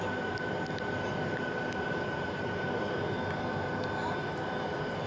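Boeing 757-200 jet engines running, heard inside the cabin over the wing: a steady rumble with a high, steady whine and a few faint ticks.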